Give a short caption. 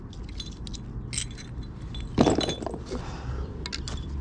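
Litter picking: a metal grabber tool and glass beer bottles giving a run of sharp clicks and glassy clinks.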